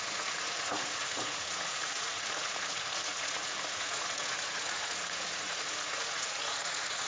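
Broccoli florets and fried onions sizzling in hot oil in a pan, a steady frying hiss, with two light clicks about half a second in.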